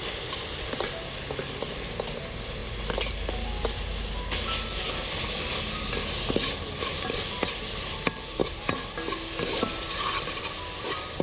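Hot palm sugar and oil sizzling in an aluminium pot as sliced aromatics and red chillies go in and are stirred, with a metal ladle scraping and clinking against the pot. The sharp clinks come more often in the second half.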